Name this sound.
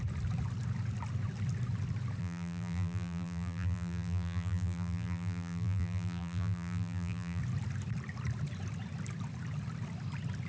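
stream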